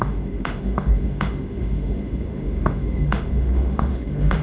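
Computer mouse button clicking in an irregular series of about ten sharp clicks as handwriting is drawn stroke by stroke with the mouse, over a low steady hum.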